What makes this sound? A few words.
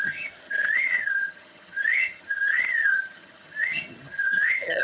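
dog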